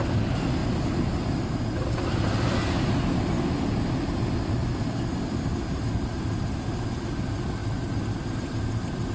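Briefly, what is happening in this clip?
Range Rover P38's 4.6-litre V8 running with a knock from inside the engine, heard up close in the engine bay; the owner suspects big-end bearing or piston ring failure, with the engine also losing power and misfiring.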